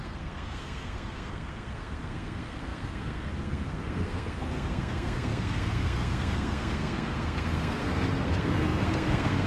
Corner of Alexandra Parade and Nicholson St, Carlton - Part 2 of peculiar places exhibition by Urban Initiatives; landscape architects and urban design consultants
landscape architecture, urban initiatives pty ltd, urban design, peculiar places
Carlton North VIC, Australia, 17 August 2010, 09:09